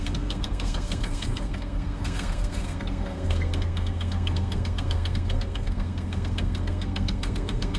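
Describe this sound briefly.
Diesel engine of a Volvo EWR150E wheeled excavator running steadily.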